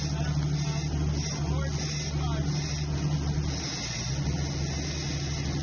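Sport-fishing yacht's engine running under way, a steady low drone, with water rushing along the hull.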